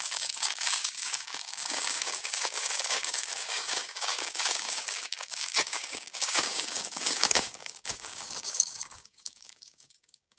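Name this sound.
plastic wrapper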